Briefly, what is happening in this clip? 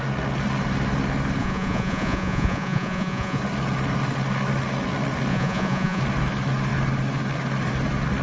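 Airbus H125 (AS350 B3e) helicopter running steadily on the ground: its Arriel 2D turboshaft and three-blade main rotor make a loud, even hum with steady tones and no change in pitch.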